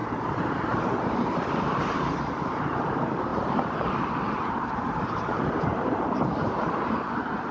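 Steady rushing street noise, cutting in abruptly just after the start and cutting off abruptly at the end.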